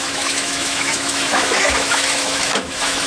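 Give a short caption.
Seawater pouring and splashing into a fishing boat's live-fish well, over a steady motor hum.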